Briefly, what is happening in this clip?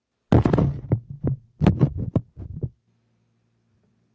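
Loud handling noise.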